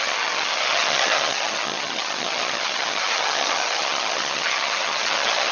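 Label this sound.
lake waves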